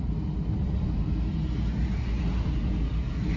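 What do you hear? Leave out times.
Car driving on a rain-soaked road, heard from inside the cabin: a steady low rumble of tyres and engine.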